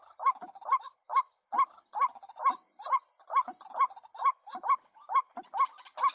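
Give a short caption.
Female white-breasted waterhen calling.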